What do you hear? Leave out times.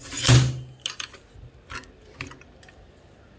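Manfrotto 055 tripod parts handled and fitted together: the centre column and leg joints give scattered plastic and metal clicks and knocks.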